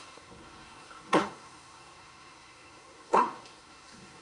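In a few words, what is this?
dog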